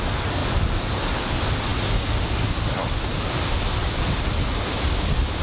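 Wind blowing across an outdoor microphone: a steady low rumble with a rushing hiss over it.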